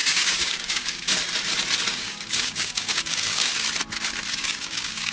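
Aluminium foil being folded over and crimped shut into a parcel by hand: a dense, continuous run of crinkling and crackling.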